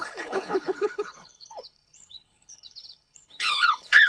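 Birds chirping, high short falling notes repeated, with a baby giggling twice near the end. In the first second and a half a voice trails off in short pulses, like a giggle.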